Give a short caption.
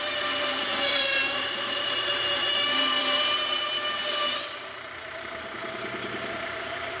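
Benchtop band saw running and cutting through a polymer AK-type magazine with steel-reinforced feed lips, a steady pitched whine whose pitch dips now and then.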